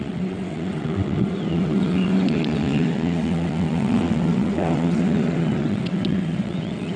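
Diesel train engine running steadily with a low hum that rises slightly in pitch about two and a half seconds in, with a few short high chirps over it.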